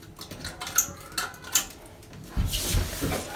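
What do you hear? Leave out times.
Scattered clicks and knocks of a hand and a camera snake cable against the porcelain and water of a toilet bowl, while reaching into the trap to free a lodged object.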